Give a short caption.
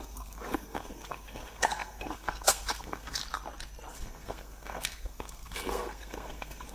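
Close-up eating sounds of someone biting and chewing soft boiled dumplings, full of short clicks and smacks, over a steady low hum.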